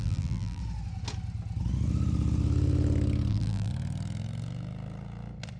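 Motorcycle engine running, growing louder to about two and a half seconds in and then fading away, as if the bike passes by.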